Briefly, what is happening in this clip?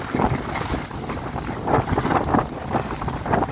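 Wind buffeting the microphone while skiing downhill, mixed with the hiss and scrape of skis carving over packed snow, swelling and fading with each turn.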